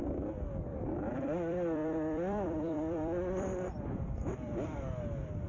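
Dirt bike engine running hard as the bike pulls away: it holds one steady note through the middle, then the revs climb and fall again and again in the second half as the rider accelerates and shifts up.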